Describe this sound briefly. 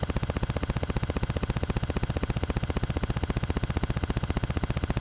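Steady, even hiss with a low hum underneath and no distinct events such as shots: a recording noise floor.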